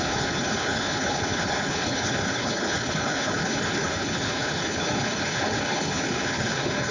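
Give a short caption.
Gas brazing torch burning with a steady hiss while a copper filter-drier joint on a refrigerator's refrigerant line is heated and brazed.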